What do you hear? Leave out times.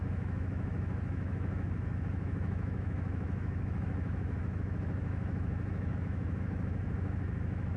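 Panasonic top-loading washing machine in its spin cycle: the tub spinning at speed with a steady low motor hum.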